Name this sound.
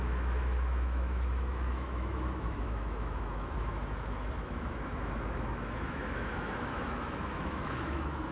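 vehicle engine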